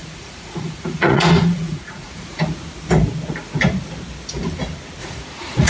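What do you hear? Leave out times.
Scattered light clicks and knocks of metal parts being handled as the center bow of a convertible top frame is fitted with its rubber spacers and screws. The knocks come at irregular intervals.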